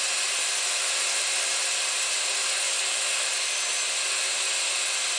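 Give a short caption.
Hot-air rework gun blowing a steady hiss of air with a faint steady whine, heating a small capacitor on a laptop motherboard to desolder it; the capacitor is suspected of shorting the main power rail.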